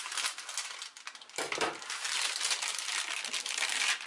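Plastic wrapping crinkling as it is snipped with scissors and peeled off a roll of pie dough, with many quick crackles.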